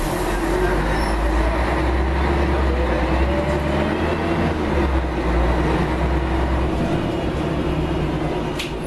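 Rear-mounted Scania DSC1171 11-litre six-cylinder turbo diesel of a Scania L113CRL bus running under way, heard inside the passenger cabin as a steady engine drone with road and body rattle. A faint rising whine comes in about a third of the way through, the level eases slightly near the end, and there is one sharp click.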